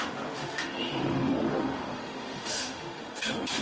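A steel spoon clinking and scraping against a stainless-steel bowl while breadcrumbs, chopped onion and green chilli are mixed. Two sharp clinks come early and a quick cluster near the end, over a steady low rumble.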